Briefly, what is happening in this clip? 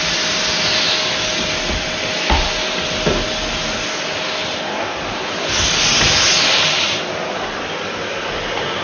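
Canister vacuum cleaner running, its suction hiss swelling and easing several times as the floor nozzle is pushed over a wooden floor, with a few light knocks.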